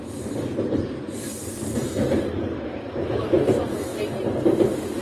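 Electric commuter train running on the rails, heard from inside the carriage: a steady rumble of wheels and running gear, with a brief hiss about one and a half seconds in.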